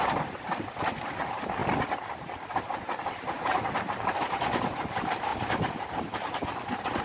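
Strong, gusty storm wind buffeting the phone's microphone, an uneven rumbling roar with many short thumps.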